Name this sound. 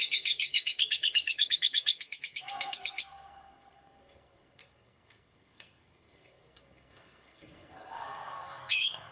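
lovebird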